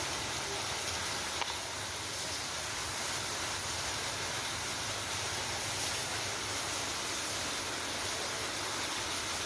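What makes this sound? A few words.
workshop noise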